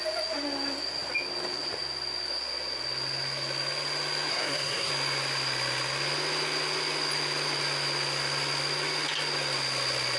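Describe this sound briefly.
Mini excavator's diesel engine running under hydraulic load as it digs and swings sand.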